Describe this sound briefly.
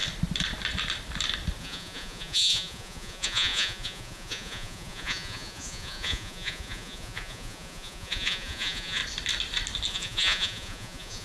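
Plastic bags of car suspension parts crinkling and rustling as they are handled in and lifted out of a cardboard box, with small clicks and knocks from the metal parts inside. The crinkling comes in three spells with quieter stretches between them.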